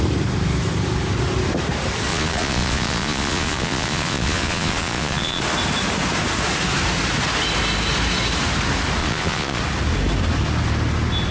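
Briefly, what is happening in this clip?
Road traffic on a wet road: a steady engine and road rumble from moving vehicles, with horns tooting.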